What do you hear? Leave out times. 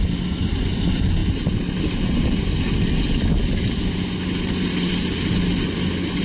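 Kubota DC-70 Plus rice combine harvester running steadily as it harvests, a low engine drone with a steady hum.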